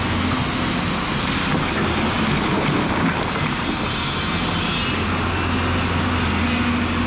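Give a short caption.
Hyundai 210 crawler excavator's diesel engine running steadily over rushing river water.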